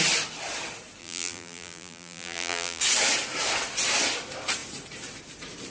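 Irregular scraping and rubbing from hand work on laminated wooden cabinet panels, a string of short strokes that comes and goes.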